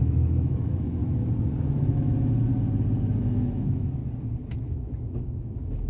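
MAN truck's diesel engine pulling uphill, heard from inside the cab. The engine note climbs a little, then eases off about four seconds in.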